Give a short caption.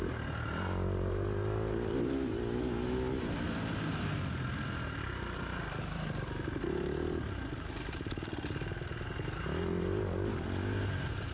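Dirt bike engines racing, revving up and down over and over, their pitch rising and falling with the throttle.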